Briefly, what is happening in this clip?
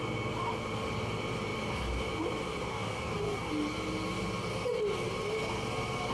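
Cordless electric hair clipper running with a steady buzz as it cuts a short army cut.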